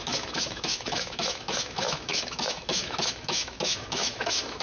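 Trigger spray bottle squeezed over and over, faint short spritzes about four a second, misting baking soda solution onto the dumbbells.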